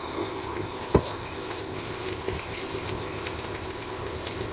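Chopped onion frying in hot oil in a pan, a steady sizzle as it is cooked toward light brown, with a single sharp knock about a second in.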